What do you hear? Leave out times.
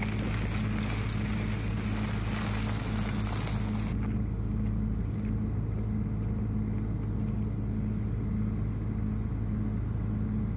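Mini excavator's diesel engine running steadily, a low drone that pulses evenly.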